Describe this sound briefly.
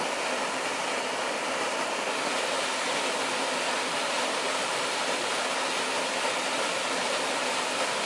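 Small waterfall pouring into a river pool: steady rushing water.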